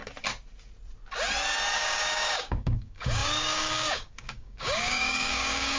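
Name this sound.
cordless drill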